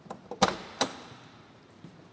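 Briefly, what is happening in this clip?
Pop-up truck camper roof being raised by hand and its tent poles extended: a handful of sharp knocks and clicks from the frame and poles.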